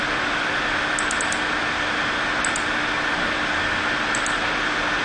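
Steady hiss of microphone background noise with a faint hum, and light computer mouse clicks, mostly in quick pairs, three or four times.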